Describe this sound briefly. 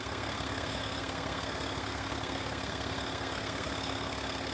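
Semi truck's diesel engine running steadily, its sound changing abruptly several times.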